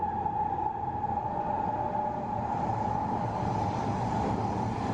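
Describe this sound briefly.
Inside an SMRT C151 metro car under way in a tunnel: a steady rumble of wheels on rail, with a faint motor whine that drifts slowly up in pitch.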